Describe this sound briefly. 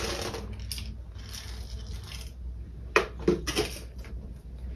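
Handling noise.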